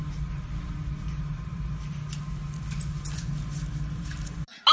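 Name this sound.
dog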